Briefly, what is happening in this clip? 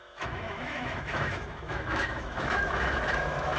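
LiAZ-677 bus's V8 petrol engine starting.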